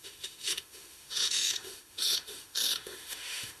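Cloth being handled and rubbed, as denim jeans are smoothed and set on folded cotton fabric: four or five short swishes with quiet gaps between them.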